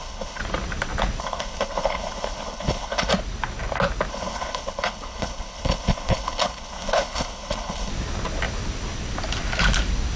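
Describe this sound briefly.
Hard plastic toy parts clicking and knocking as they are handled: an action figure being fitted into a toy jeep, and a toy trailer with a plastic cage being handled.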